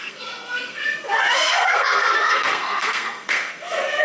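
A high-pitched voice calling out in a rising sweep with no clear words, with three sharp hand claps about two and a half to three and a half seconds in.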